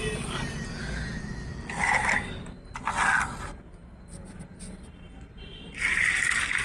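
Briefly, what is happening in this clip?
Plastic toy vehicles rattling and scraping as they are handled and moved about on a hard floor. The sound comes in a few short bursts.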